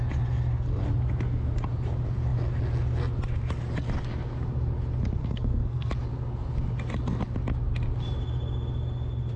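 Scattered clicks, knocks and light scrapes of hand tools and handling in an engine bay, over a steady low hum. A thin high tone sounds for about a second near the end.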